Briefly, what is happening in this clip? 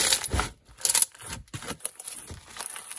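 Hands stretching, squeezing and pressing a semi-foam slime packed with foam beads, giving quick runs of crackly crunches and small bubble pops.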